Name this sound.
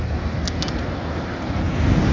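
surf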